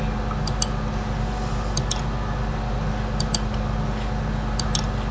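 Computer mouse clicking: four short double clicks, about one every second and a half, over a steady low electrical hum.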